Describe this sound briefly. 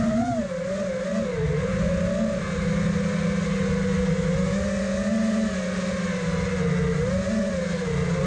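Electric motors and propellers of a small drone, heard from on board.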